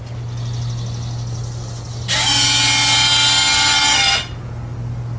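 Electric retractable landing gear of an Avios C-130 RC model retracting: a faint servo buzz first, then about two seconds of loud motor whine that starts and stops abruptly. A steady low hum runs underneath.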